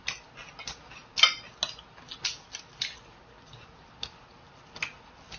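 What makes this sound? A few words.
tableware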